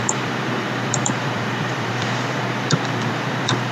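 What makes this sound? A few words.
computer mouse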